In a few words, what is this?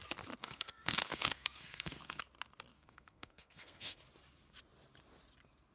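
foil wrapper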